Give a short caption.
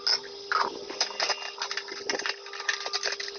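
Screwdriver working the screws of a food processor's plastic base and the housing being handled and pried open: repeated small clicks, scrapes and knocks of plastic and metal.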